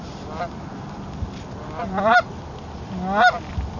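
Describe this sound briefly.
Canada geese honking.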